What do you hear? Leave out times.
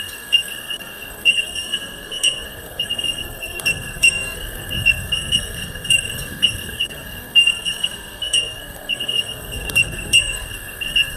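Cricket-like insect chorus.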